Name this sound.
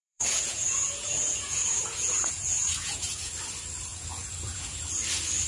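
knife chopping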